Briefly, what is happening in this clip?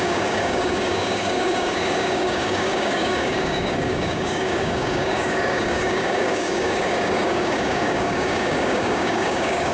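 Loaded tank cars of a freight train rolling past with steady wheel squeal: several held tones over the rumble of the wheels. Now and then a faint click comes as wheels cross rail joints.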